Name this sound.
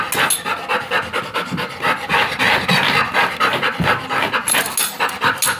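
dog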